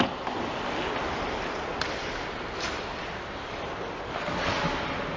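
Hockey play in a large indoor ice rink: a steady hiss of skate blades on the ice and hall noise, broken by a few sharp clacks of sticks and puck, one just after the start and others about two and three seconds in.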